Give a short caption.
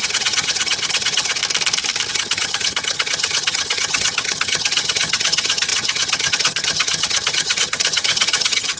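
Push-button switches on an Onkyo TX-26 stereo receiver clicking rapidly over and over as they are worked in and out to spread DeoxIT D5 contact cleaner over their contacts.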